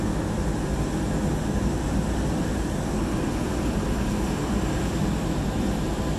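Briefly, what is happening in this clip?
Sheet-metal sanding machine running, its rotary abrasive brushes spinning over a part on the conveyor: a steady mechanical whir and rushing hiss over a low hum.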